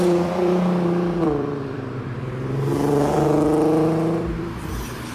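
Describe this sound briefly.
Performance car engines accelerating hard past the roadside, revving up in several rising pulls, each broken off by a gear change.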